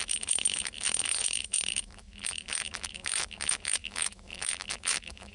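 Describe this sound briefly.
Metal coins on dry ice squealing and chattering as the sublimating carbon dioxide beneath them makes them vibrate against the ice. The sound is a shrill, steady high tone over a dense rattle.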